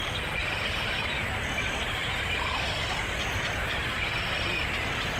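Steady background chorus of small calling animals, with a higher buzzing note that repeats about every two seconds.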